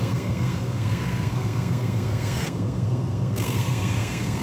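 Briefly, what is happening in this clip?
Bench polishing motor running steadily with a buffing wheel, while a silver pocket-watch case is pressed against the wheel in repeated passes, giving a rubbing sound that comes and goes on top of the motor's hum.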